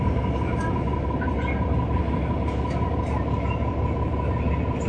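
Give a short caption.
Inside a 2019 New Flyer XD40 city bus under way: the steady low rumble of its Cummins L9 inline-six diesel engine and road noise, with a faint steady whine.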